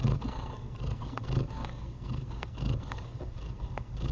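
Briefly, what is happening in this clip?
A mother cat purring steadily while her kittens nurse at her belly.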